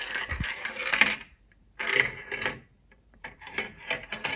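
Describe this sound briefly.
Small ball rolling and rattling through the plastic tracks inside a clear Perplexus 3D maze sphere as it is tilted, in clattering bursts.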